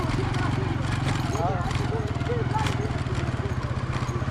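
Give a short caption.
An engine running steadily: a low drone with fast, even pulsing throughout, with faint voices over it.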